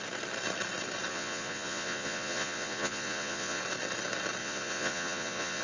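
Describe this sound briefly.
Flux-core arc welding with a Hobart 140 wire-feed welder running .035-inch flux-core wire. The arc sizzles steadily without a break through one long bead.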